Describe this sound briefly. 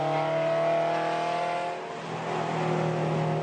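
Flat-four engine of an 86-platform coupe fitted with Tomei unequal-length headers, heard from inside the cabin as the car accelerates. The engine note rises in pitch.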